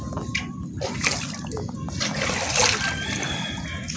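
Pond water splashing and trickling lightly, with a couple of soft swishes about a second in and near three seconds.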